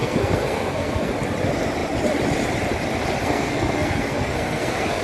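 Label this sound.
ocean waves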